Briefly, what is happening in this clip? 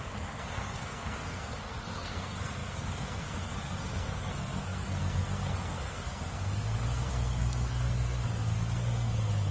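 Creek water running over rocks: a steady rushing wash.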